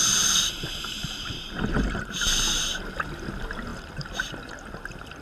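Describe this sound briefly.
Water noise heard from underwater.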